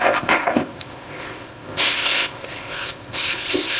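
A few sharp clicks and knocks as scissors are taken down from a pegboard tool wall, then scraping and rubbing of foam and plastic packaging on the workbench.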